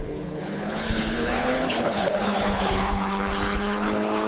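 Rallycross Supercar engine at hard throttle, its note rising steadily in pitch over the second half, mixed with a gritty rush of tyres on loose gravel as the car slides through a dirt corner. The sound cuts off abruptly at the end.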